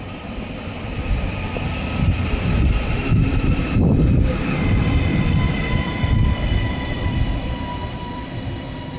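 Northern Class 331 electric multiple unit slowing into a station platform. Its traction motors whine in several steady tones that slowly fall in pitch as it brakes, over a low rumble of wheels on rail that is loudest about three and a half seconds in.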